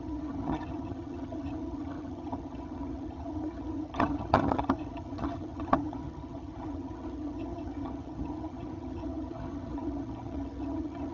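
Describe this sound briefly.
Bicycle riding along pavement.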